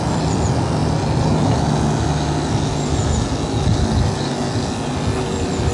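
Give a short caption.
Andis AGC two-speed electric dog clipper running steadily, its motor giving a low even hum as it trims the dog's fur.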